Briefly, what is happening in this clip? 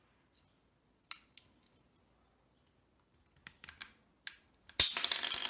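A small Starbucks drink can crumpling and crunching in the jaws of a 3D-printed plastic screw clamp as the handle is twisted.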